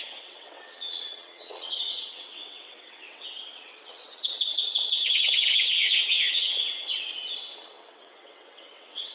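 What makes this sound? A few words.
bird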